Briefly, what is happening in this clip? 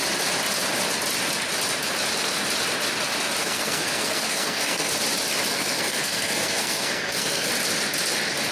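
Heavy hail falling, a dense, steady clatter of countless small hailstone impacts on paving, a patio table and garden beds.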